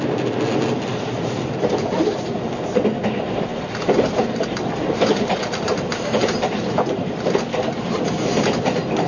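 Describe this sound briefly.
JR Kyushu 787 series electric limited express train running at speed, heard from inside the passenger car: a steady rumble of wheels on rail with rapid clicks from the track.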